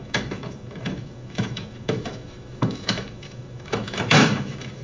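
Microwave vent grille being pressed into the top front of the cabinet: a run of faint clicks and taps as it is seated, with one louder snap about four seconds in as it locks into place.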